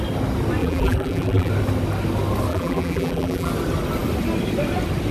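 Convenience-store background: faint, indistinct voices over a low steady hum, with a short louder voice at the very end.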